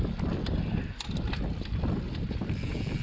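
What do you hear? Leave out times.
Wind buffeting the microphone while riding a Trek Fuel EX 8 full-suspension mountain bike on a dirt trail: a dense low rumble, with scattered sharp clicks and rattles from the bike.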